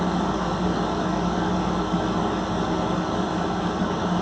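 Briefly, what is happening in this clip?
Steady low electrical hum over a constant hiss: room tone with no separate events.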